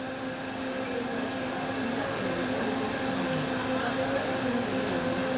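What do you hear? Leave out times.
Steady mechanical hum of indoor restaurant equipment, with a constant low tone running under an even rushing noise.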